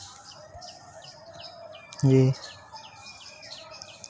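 Small birds chirping repeatedly in the background: short falling chirps, about three a second.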